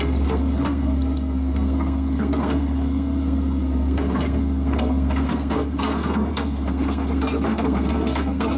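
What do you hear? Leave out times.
Excavator with a hydraulic breaker attachment running steadily: a loud, constant engine and hydraulic drone with a steady whine, and scattered irregular knocks rather than the breaker's fast hammering.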